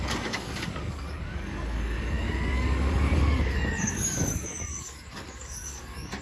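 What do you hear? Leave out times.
Automated side-loader recycling truck working its lift arm: the engine revs up and down as the arm raises a wheeled bin, dumps it into the hopper and lowers it, with a whine that rises and falls with the revs and repeated clanks of bin and arm.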